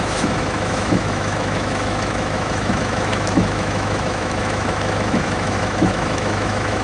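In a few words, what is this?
machinery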